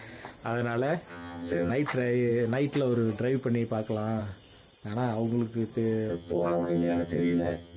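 A man talking, with crickets chirring steadily behind his voice.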